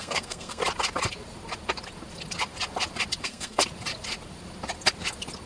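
Knife cutting raw chicken liver into small pieces on a cutting board: faint, irregular taps and clicks of the blade meeting the board.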